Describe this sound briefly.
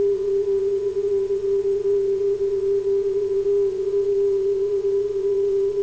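Line-up test tone that goes with colour bars at the head of a VHS tape: a single steady pure tone at an even level.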